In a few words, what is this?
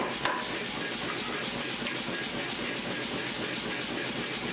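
blacksmith hammer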